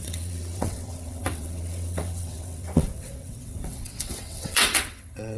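Scattered light taps over a steady low hum, then a sharp rattling click from a door's latch and handle about four and a half seconds in.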